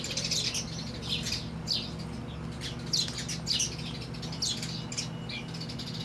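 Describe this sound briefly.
House sparrows chirping.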